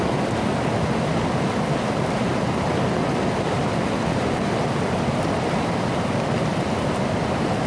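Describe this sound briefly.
Flood-swollen river rushing past as a fast muddy torrent: a steady, dense noise of rushing water that does not let up.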